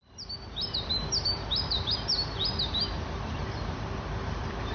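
A songbird singing a quick run of repeated high two-part notes, about three a second, which stops about three seconds in. Steady background noise runs underneath.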